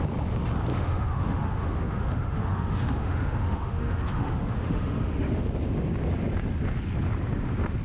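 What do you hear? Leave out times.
Heard from inside the cabin of a Ford Crown Victoria dirt-track race car: its V8 engine running hard and steady at racing speed, with a deep, continuous rumble and wind noise.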